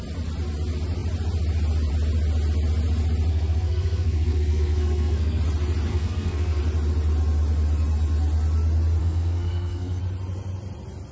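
Tri-Rail commuter train moving past at a platform: a loud, steady low diesel rumble from its locomotive builds as the locomotive draws level and passes, then fades about ten seconds in as it moves away.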